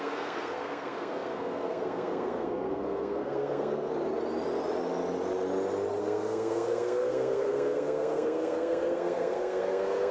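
2011 Mitsubishi Lancer Evolution GSR's turbocharged 2.0-litre four-cylinder engine at full throttle on a chassis dyno, its revs climbing slowly and steadily under load through a power run. A faint high turbo whistle rises with it from a few seconds in.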